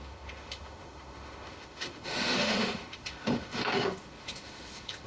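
A marker rubbing along the edge of a steel square as a line is drawn on a board, one scratchy stroke a little over two seconds in. Then a couple of sharp knocks and a dull thump near the end as the square is handled against the board.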